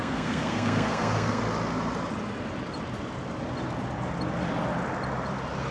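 Busy road traffic close by: a steady rush of engine and tyre noise, with the low hum of a nearby vehicle engine swelling about half a second in and again near the end.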